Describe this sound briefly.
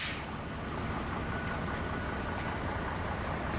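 Heavy diesel truck engine idling steadily, in three stretches that change abruptly at two cuts.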